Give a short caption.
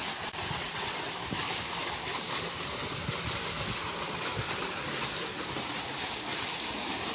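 A garden pond fountain jet splashing steadily back into the water.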